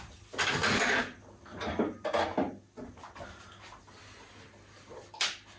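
Kitchen clatter of a drawer and dishes being handled: a loud rattle about half a second in, two smaller knocks around one and a half seconds in, and a sharp click near the end.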